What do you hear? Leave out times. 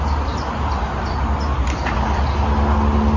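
Small birds chirping repeatedly over a steady low rumble.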